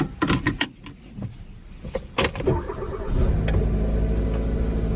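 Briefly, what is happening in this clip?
Seatbelt rustling and buckling with several sharp clicks.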